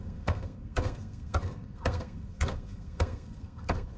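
Heavy cleaver chopping a roast duck on a thick round wooden chopping block: evenly spaced sharp chops, about two a second. A steady low rumble runs underneath.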